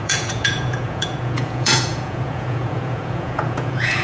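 A metal spoon and a small glass bowl clinking against a plate of breadcrumbs as white pepper is tapped out. There are a handful of sharp clinks, the loudest about two seconds in, then a short rustle near the end.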